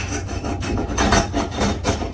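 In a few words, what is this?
pencil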